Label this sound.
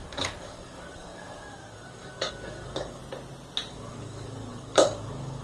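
wrench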